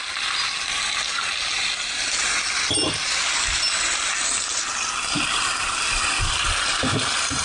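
Cabbage, onion and freshly added raw potato and carrot chunks crackling and sizzling in a frying pan on high heat, with a sharp clink about two and a half seconds in and a few soft knocks later.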